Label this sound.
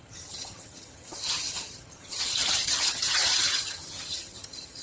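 rustling branches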